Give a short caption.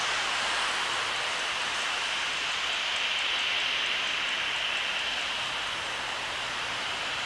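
Distant CFM56 jet engines of a Boeing 737-400 freighter on final approach: a steady rushing roar with a high whine over it.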